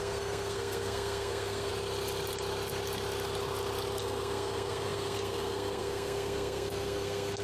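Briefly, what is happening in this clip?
A motor running steadily.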